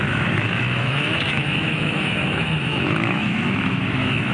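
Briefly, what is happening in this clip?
Several off-road dirt bike engines running and revving together in a continuous, overlapping drone while the bikes climb a rocky creek bed.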